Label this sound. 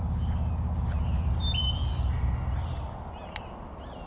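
birds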